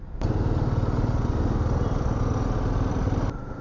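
Motorcycle engine running with road and wind noise while riding along a highway at around 40–50 km/h, a steady noise that sets in about half a second in and drops away near the end.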